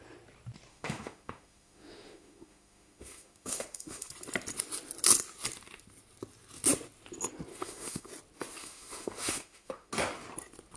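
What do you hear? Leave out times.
Hands handling neoprene scuba boots and diving masks on a tabletop: rustling and scraping, with a boot's zipper worked. Several sharp knocks as items are set down.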